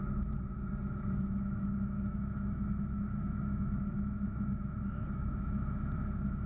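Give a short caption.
Honda VFR1200X Crosstourer's V4 engine running steadily at cruising speed, its pitch holding nearly constant, under a heavy rumble of wind and tyre noise on a wet road.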